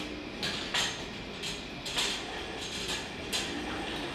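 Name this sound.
clatter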